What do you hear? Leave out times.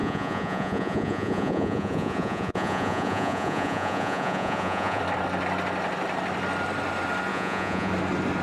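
Kubota crawler combine harvester running as it cuts rice.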